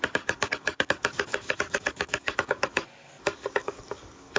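Chef's knife chopping on a cutting board, first through mushrooms and then a green bell pepper: quick, even knife strikes, about eight a second. There is a short break about three seconds in, then slower strokes.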